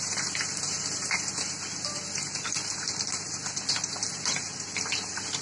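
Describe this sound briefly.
Chopped onions sizzling in a wok of hot groundnut oil just after being tipped in: a faint, steady hiss with scattered crackles and pops.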